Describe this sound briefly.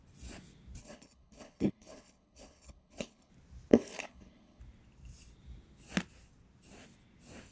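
Kinetic sand being sliced with a sand cutter: a run of soft crunches as the blade pushes through, with about six sharper, louder ticks among them.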